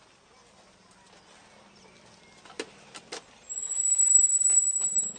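Steel idli steamer pot and plate stand being handled: two metal clinks, then a high, steady squeal lasting about a second and a half.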